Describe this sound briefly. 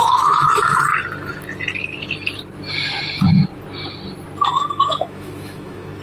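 Watermelon juice poured from a steel pot into a glass bottle, the pour rising in pitch as the bottle fills.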